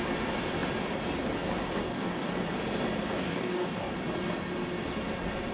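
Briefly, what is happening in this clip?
Freight train cars rolling steadily past, a loud, continuous rumble with the steel wheels clacking over the track.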